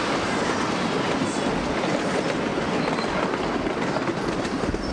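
Ride-on miniature train rolling along its track, a steady rumbling rolling noise from the wheels and cars.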